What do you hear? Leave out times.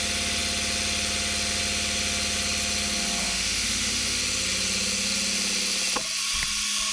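CNC face mill cutting across the top of a metal block.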